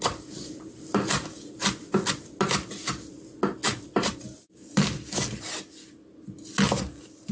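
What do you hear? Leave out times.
Chef's knife chopping green hot chili peppers on a wooden cutting board.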